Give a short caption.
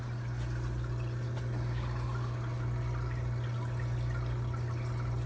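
Aquarium sponge filter bubbling and splashing as air rises up its lift tube, over a steady low hum.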